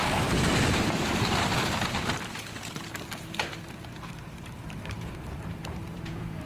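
Old wooden barn collapsing: a loud rushing crash of timber and roofing that dies away about two and a half seconds in, then scattered cracks and snaps of splintering wood, one sharp crack standing out. A steady engine hum continues underneath.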